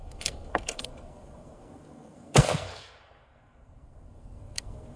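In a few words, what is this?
rifle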